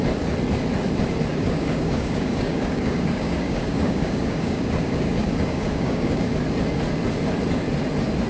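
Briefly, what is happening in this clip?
Steady low mechanical rumble with a hiss over it, even throughout, with no beat or clinks standing out.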